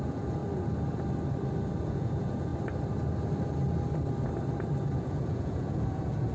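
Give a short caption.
A car driving on a wet road, heard from inside the cabin: a steady drone of engine and tyre noise, with a faint whine that slowly drifts in pitch.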